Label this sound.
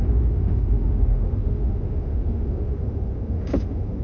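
pickup truck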